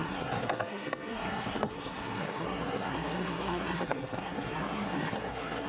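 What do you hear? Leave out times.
Steady background noise from a camcorder's outdoor night recording.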